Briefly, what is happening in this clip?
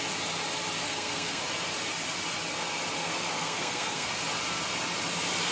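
Large band sawmill cutting lengthwise through a trembesi (rain tree) log.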